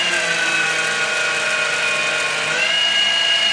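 TOS FN20 milling machine dry face-milling a small steel part with a Tungaloy face mill: a steady spindle whine. About half a second in, the pitch sags slightly and a high-pitched hiss joins for about two and a half seconds as the cutter passes over the part, then the whine returns to its former pitch.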